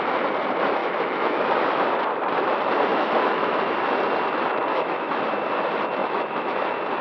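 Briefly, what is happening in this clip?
A model aircraft's motor and propeller whining steadily under heavy wind rush on the aircraft's onboard camera microphone.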